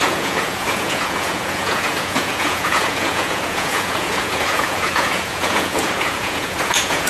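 Ramen noodles and broth being poured from a small metal pot into a bowl, over a steady, even patter like light rain. Two sharp clicks come near the end.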